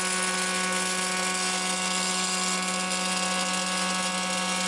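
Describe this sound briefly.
Double-torch circumferential welding machine welding the seams of an LPG cylinder: two welding arcs hiss steadily over a constant electrical hum.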